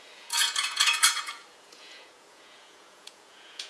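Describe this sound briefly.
Metal kitchen utensils clinking and clattering in irregular bursts, with sharp knocks and a few short metallic rings.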